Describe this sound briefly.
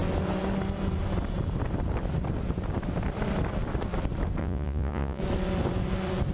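Helicopter engine and rotor running steadily, heard from on board: a loud, constant drone with a steady hum.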